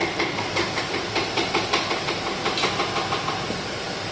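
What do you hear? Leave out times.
Pots boiling and simmering on a gas stove: a steady hiss.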